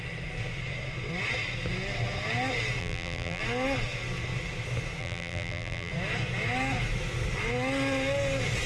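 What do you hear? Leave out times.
Two-stroke snowmobile engine under way, revved up and down in several short throttle blips.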